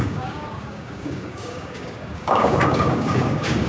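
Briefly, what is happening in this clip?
Bowling alley: background voices, with scattered thuds and crashes of bowling balls and pins from the lanes.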